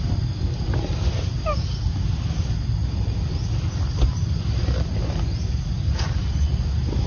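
A short squeaky call, about one and a half seconds in, from a young macaque, over a steady low rumble and a constant high whine; a few faint clicks follow later.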